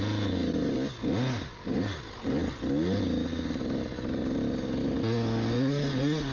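Dirt bike engine running under the rider, heard up close. The throttle is blipped several times, with pitch quickly rising and falling about one and a half seconds in, then it settles into a steadier, wavering pull near the end.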